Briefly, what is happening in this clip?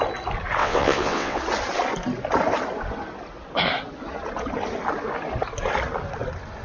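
Someone wading through shallow seawater.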